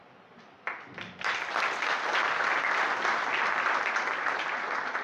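Audience applauding: a few scattered claps about a second in, then full applause from many hands that thins out near the end.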